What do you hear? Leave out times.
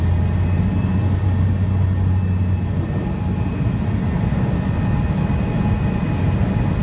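Floatplane engine and propeller running steadily at low power, heard from inside the cabin as the plane taxis on the water: a loud, even drone with a thin steady high whine over it.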